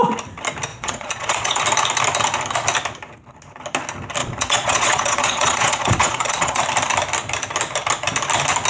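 Rapid, continuous clicking and rattling of plastic pump buttons on a Hydro Strike tabletop water game, pressed over and over to squirt water at the ball. It stops briefly a little after three seconds in, then starts again.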